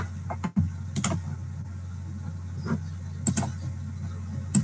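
A handful of sharp, irregularly spaced computer mouse clicks, some in quick pairs, as slideshow annotations are made and a right-click menu is opened, over a faint steady low hum.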